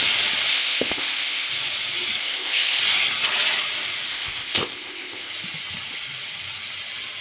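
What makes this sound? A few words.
sizzling pan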